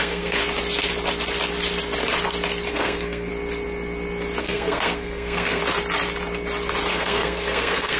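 Scissors snipping a plastic mailer bag open, then the plastic rustling and crinkling as it is handled, in scattered faint clicks and rustles. A steady low hum runs underneath.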